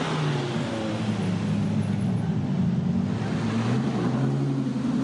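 A car sweeps past close by at the start, its sound falling in pitch. Then a Ferrari FF's V12 runs steadily at low revs as the car rolls by, its note rising slightly in pitch around the middle.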